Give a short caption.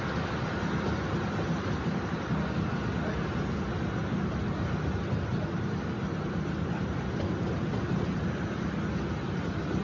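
Steady running noise of a mountain railway train heard from a carriage window: a continuous low rumble with a rushing hiss over it.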